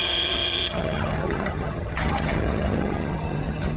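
Arena end-of-match buzzer sounding steadily and cutting off just under a second in, marking time expired. After that, a quieter steady low hum with one click about two seconds in.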